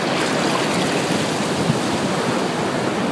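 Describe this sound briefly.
Steady rush of surf on the beach, mixed with wind, with no distinct events.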